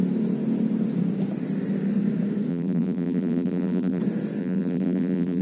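Steady low mechanical drone, like an engine running, holding one even pitch without rising or falling.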